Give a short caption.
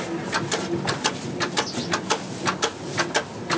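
MinkMaster 1100 EL electric feeding machine at work in a mink shed: rapid, irregular sharp clicks and clatter over a faint motor hum.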